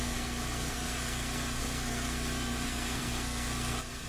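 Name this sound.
engine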